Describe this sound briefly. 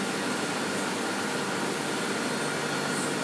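Industrial infrared glass dryer running, its blowers making a loud, steady whoosh with a thin, steady high whine.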